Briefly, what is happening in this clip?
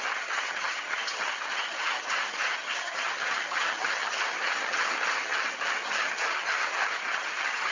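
Large audience applauding after an orchestral concert.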